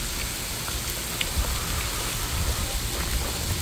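Steady sizzling of pork and seafood cooking on a charcoal-heated mookata grill pan, with a low rumble underneath and a few faint clicks.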